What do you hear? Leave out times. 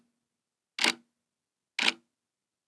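A clock ticking.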